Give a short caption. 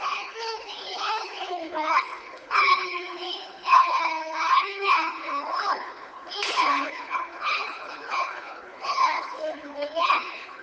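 Young children's voices talking, high-pitched and almost without pause.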